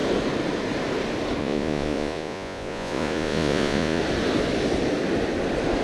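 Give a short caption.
Ocean surf breaking and washing up a sandy beach, a steady rush of waves, with wind rumbling on the microphone.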